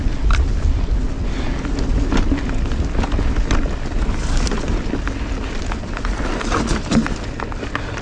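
Giant Trance 29 mountain bike ridden fast on dirt singletrack: tyres rolling over the trail under a steady rumble of wind on the microphone, with scattered clicks and rattles from the bike, a cluster of them about seven seconds in.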